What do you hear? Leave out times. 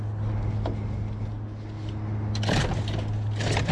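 Clanks and rattles of a metal floor fan's wire guard and frame being handled and set into a plastic tub, in four short bursts.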